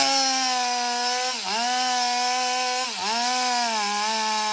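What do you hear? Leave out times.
Two-stroke chainsaw at full throttle cutting through a large felled tree trunk, its pitch sagging and recovering as the chain bites into the wood.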